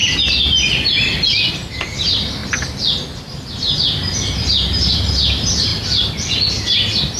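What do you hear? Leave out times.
Morning chorus of birds: many small birds chirping and singing over one another in quick, overlapping high notes.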